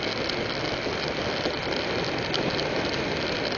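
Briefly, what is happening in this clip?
Buell 1125R motorcycle's V-twin engine running steadily at cruising speed, with wind and road noise rushing over the bike-mounted microphone.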